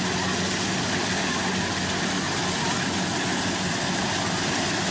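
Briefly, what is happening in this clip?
Kubota DC-93 rice combine harvester running steadily under load as it cuts rice in soft, muddy ground, its engine an even low drone.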